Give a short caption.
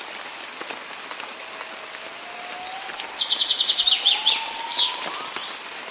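Wildlife ambience: short rising chirps repeat again and again over a steady hiss.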